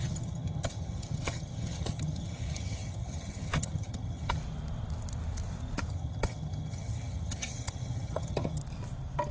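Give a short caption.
Wood fire burned down to glowing embers, crackling with sharp, irregular pops.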